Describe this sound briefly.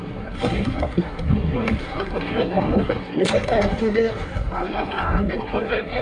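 Men talking in the background.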